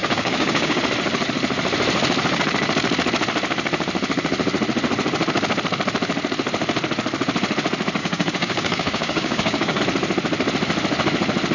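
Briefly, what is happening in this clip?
Kamov Ka-32 coaxial-rotor helicopter running on the ground: turboshaft engines and its two contra-rotating rotors turning steadily, a continuous engine drone with a fast even pulsing through it.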